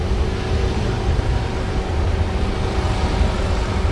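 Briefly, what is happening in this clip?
Steady motor vehicle running, a constant low engine and road rumble with no change in pace.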